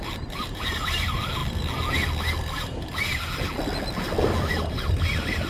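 Penn Slammer spinning reel's drag paying out line under a hooked sailfish's pull, in short buzzes that rise and fall in pitch, several times over, with a low steady rumble underneath.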